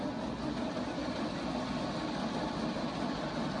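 Gym treadmill running at speed: a steady, unbroken motor and belt noise that stops abruptly near the end.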